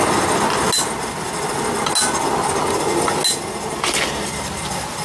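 Three sharp metallic clicks, each with a brief ringing note, evenly spaced about a second and a quarter apart, over a low steady background hum.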